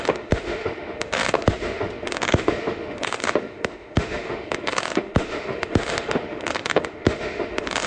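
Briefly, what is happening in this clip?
A 36-shot, 1-inch-calibre fireworks cake firing in rapid succession.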